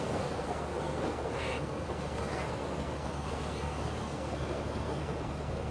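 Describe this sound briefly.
Boat engines running steadily under the wash of waves and churning water in a rough inlet.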